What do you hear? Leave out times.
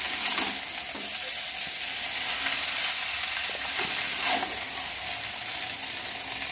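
Noodles with masala sizzling as they stir-fry in a steel pan on a gas stove, tossed with metal tongs that clink against the pan now and then.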